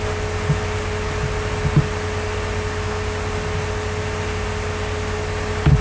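Steady low electrical hum with a thin constant whine, picked up by the recording microphone. A few soft knocks fall into it, the plainest near the end.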